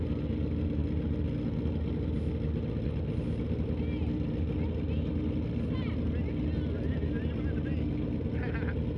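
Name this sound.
motorcycle engine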